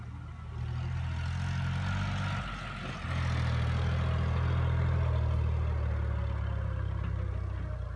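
Heavy diesel engine running, from a JCB 3DX backhoe loader working beside a Swaraj 744 FE tractor as it loads soil into the trolley. The engine grows louder about a second in, dips briefly near three seconds, then runs at its loudest.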